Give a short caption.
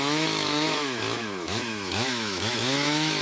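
Stihl MS 661 two-stroke chainsaw running at full throttle while ripping lengthwise through a log, its pitch wavering up and down as the chain works through the wood.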